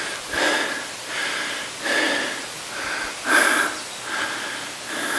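Rhythmic sounds of a hiker on the move, hard breathing and footfalls, about three short pulses every two seconds, one louder than the rest near the middle.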